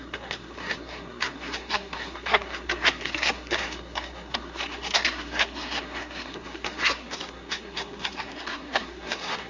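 Shoes tapping and scuffing on a concrete floor in quick, irregular steps, as if stamping or dancing, over a steady low hum.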